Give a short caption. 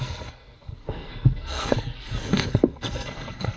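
Hand ratchet clicking in short, irregular runs, with metal clinks of the socket and wrench, as the nuts holding the brake master cylinder to the firewall are turned under the dash.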